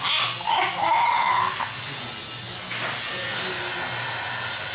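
A woman's pained cry as a piercing needle goes through her nose: two short yelps, then a drawn-out wavering moan lasting under a second. A steady electric buzz runs underneath.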